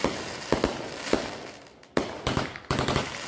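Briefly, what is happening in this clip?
Consumer aerial firework cake firing: a rapid series of launch thumps and bursting bangs over continuous crackling.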